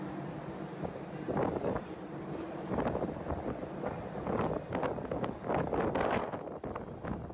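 Wind gusting across the microphone on an open ship deck, coming in uneven blasts, over a steady low hum.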